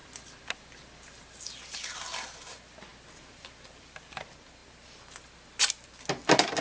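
Masking tape pulled off its roll with a rasping sound that falls in pitch, then sharp ripping sounds near the end as a piece is torn off, with small handling clicks throughout.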